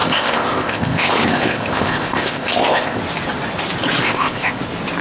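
Two American Staffordshire terrier puppies playing tug over a ball, with short breathy noises and paws scuffling in snow. The three loudest breaths come in the first half, about a second and a half apart.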